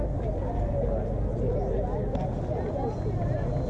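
Indistinct overlapping voices of softball players and spectators chattering and calling across the field, over a steady low rumble.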